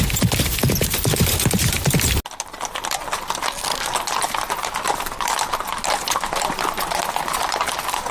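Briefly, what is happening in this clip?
Horse sounds in several cuts.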